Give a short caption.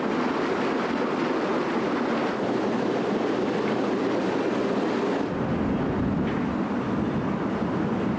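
Steady rumbling noise aboard the steam ship SS Shieldhall.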